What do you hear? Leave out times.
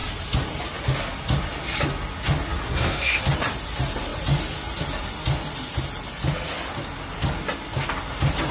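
Norfolk & Western No. 475 steam locomotive standing with steam up, hissing in repeated bursts over a low rhythmic thumping, with a few sharp knocks.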